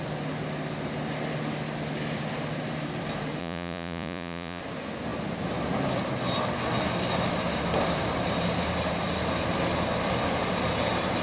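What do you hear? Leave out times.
Heavy machinery running steadily.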